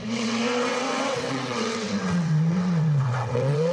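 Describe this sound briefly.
Rally cars on a closed stage at full throttle, engines revving high, with repeated rising runs of revs and sharp drops as gears change and the driver lifts for corners.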